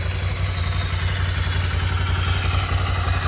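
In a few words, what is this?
motorcycle engine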